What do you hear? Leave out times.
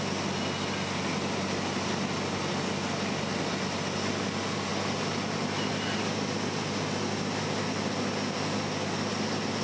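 Single-engine light plane's piston engine and propeller droning steadily, heard from inside the cockpit during the landing approach.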